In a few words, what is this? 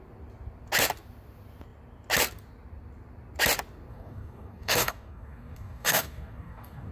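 airsoft gun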